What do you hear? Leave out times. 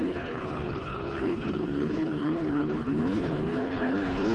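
Yamaha YZ250 two-stroke motocross engine, heard from on board, revving up and down over and over as it is ridden around the track, the pitch swinging with each throttle opening and chop.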